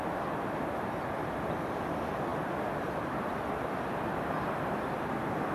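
Jet engines of a Boeing 737 airliner on short final approach, a steady, even rumble with no distinct whine, growing a little louder near the end.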